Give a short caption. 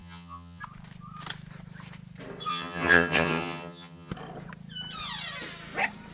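Farm animals calling.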